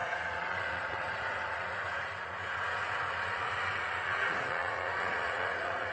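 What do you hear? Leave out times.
Snowmobile engine running.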